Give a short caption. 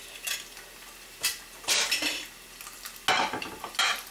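Ceramic plates knocking and clattering against each other and the countertop as they are handled and set down, about eight sharp knocks.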